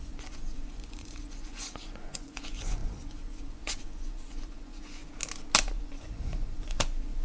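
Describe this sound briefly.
1990 Upper Deck baseball cards being flipped through by hand, each card slid off the stack onto the next: an irregular run of light clicks and scrapes of card stock.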